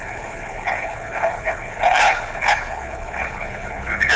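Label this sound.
voices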